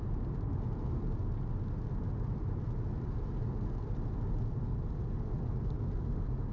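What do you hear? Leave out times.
Car driving on a wet road: a steady, unbroken low rumble of tyres and engine.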